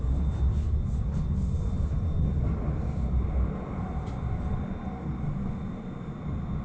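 Astra tram in motion, heard from inside the passenger cabin: a steady rumble of wheels rolling on the rails with a thin, steady high tone over it. The deepest part of the rumble eases off about three seconds in.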